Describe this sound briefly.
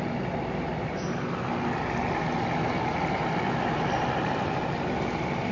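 Steady background room noise: an even hiss with a faint low hum underneath, unchanging, with no distinct events.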